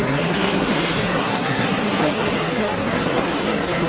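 Small creek running steadily, an even rush of flowing water.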